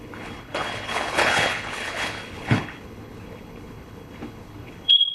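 Brown paper towel being handled and crinkled for about two seconds, ending in a knock. About five seconds in comes a short, sharp, high ping.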